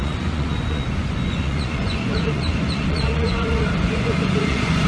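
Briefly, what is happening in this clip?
Outdoor ambience of steady low traffic rumble with faint voices.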